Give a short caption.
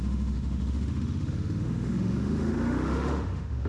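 Royal Enfield Super Meteor 650's parallel-twin engine idling steadily through an aftermarket Rhino Racing twin exhaust.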